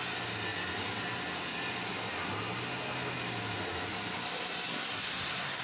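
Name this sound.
CNC mill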